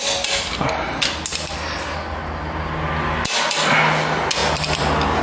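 Irregular sharp metallic clicks and knocks from a torque wrench and socket being fitted and worked on the connecting-rod big-end nuts of a Toyota 5L engine block. A steady low hum runs underneath from about half a second in.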